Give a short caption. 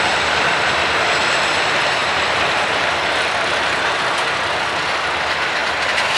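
Freight train passing close by.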